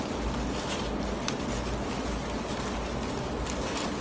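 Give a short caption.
Palm-leaf strips rustling and ticking as they are threaded and pulled through a hand-woven braid, with a few sharp little clicks now and then.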